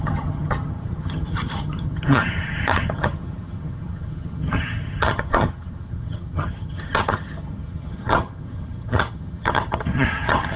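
Irregular metallic clicks and clinks of hand tools at a motorcycle's rear axle, a socket and breaker bar being fitted and worked to break the 32 mm axle nut loose, over a low steady rumble.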